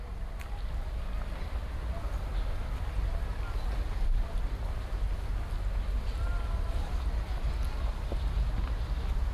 Botanic Garden, Nantes, France - (604) Botanic garden atmosphere
Botanic garden binaural atmosphere.
recorded with Soundman OKM + Sony D100
sound posted by Katarzyna Trzeciak